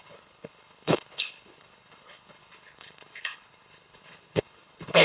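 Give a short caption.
Scattered short scrapes and clicks from a Ruris 367 chainsaw's plastic cover being cleaned by hand.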